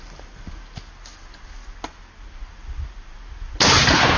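A Remington 870 12-gauge pump shotgun fires a single shot near the end: a sharp blast that dies away slowly. Before it there are only a few faint clicks.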